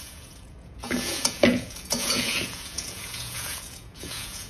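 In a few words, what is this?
stirring spoon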